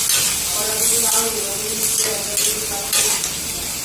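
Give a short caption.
A metal spatula stirring vegetables in curry sauce in a metal pot, with irregular clinks and scrapes against the pan.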